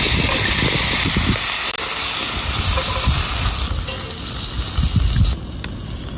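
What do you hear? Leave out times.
Beef and king oyster mushrooms sizzling in a hot pan.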